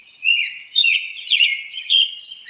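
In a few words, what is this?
bird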